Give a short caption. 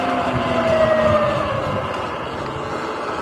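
Sur-Ron X electric dirt bike's motor and drive whining while riding.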